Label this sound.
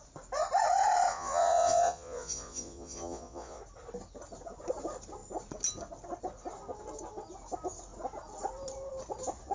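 rooster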